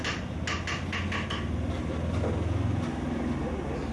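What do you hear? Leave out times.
Road traffic passing close by.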